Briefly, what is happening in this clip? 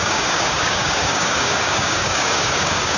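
A steady, even rushing hiss with no breaks or separate sounds in it.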